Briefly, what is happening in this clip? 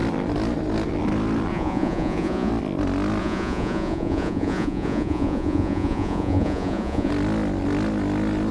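2019 Yamaha Raptor 700R ATV's single-cylinder four-stroke engine under way on a dirt trail, its pitch climbing and dropping over and over as the throttle is worked.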